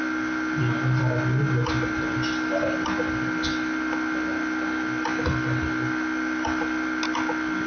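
Computer keyboard keys being typed, heard as scattered sharp clicks over a steady electrical hum, with low muffled rumbles about a second in and again past five seconds.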